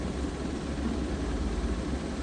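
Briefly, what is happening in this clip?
Komatsu PC195LC excavator's diesel engine running steadily under hydraulic load while it digs and swings, its note shifting a few times as the work changes, with a few short knocks from the working machine.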